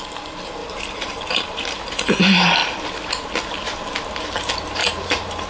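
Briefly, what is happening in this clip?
Close-up chewing of a bite of battered fried tempe: a run of small, crisp crunches and mouth clicks.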